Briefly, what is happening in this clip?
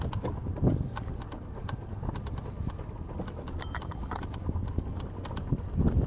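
Outdoor street ambience.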